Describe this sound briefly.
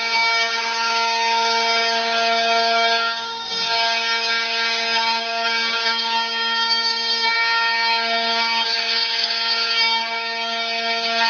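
CNC wood-carving lathe's router spindle running with a steady high-pitched whine of several tones, over the hiss of the cutter carving a spiral groove into a turning wooden blank.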